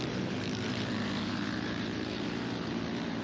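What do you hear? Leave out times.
A motor-vehicle engine running close by.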